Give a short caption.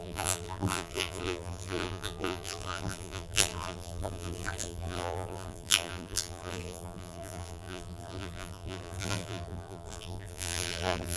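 Eating sounds: wet chewing, lip smacks and the squish of fingers mixing rice and gravy, heard as scattered soft clicks over a faint steady hum.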